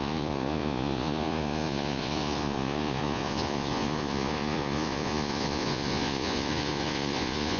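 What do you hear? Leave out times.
Water pouring over a river dam spillway: a steady, unbroken rushing noise.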